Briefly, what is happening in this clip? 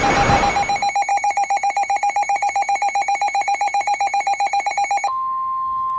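Midland HH54VP NOAA weather radio alerting for a severe thunderstorm warning.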